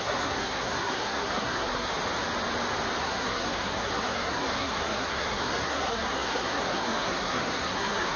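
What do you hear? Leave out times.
A steady, even rushing noise with no distinct events.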